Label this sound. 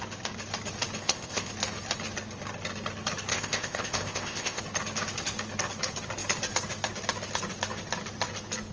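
whisk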